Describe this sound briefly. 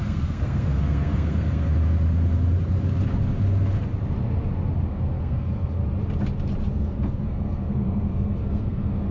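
Scania S650 truck's 16-litre V8 engine running under way, heard from the cab.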